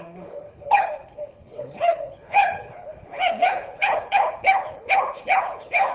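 A dog barking over and over, a dozen or so barks at about two a second, after a short lull about half a second in.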